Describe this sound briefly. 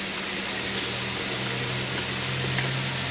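Pad Thai noodles and sauce sizzling in a hot wok on high heat while a metal spatula stirs and flips them, with a few clinks of the spatula against the wok.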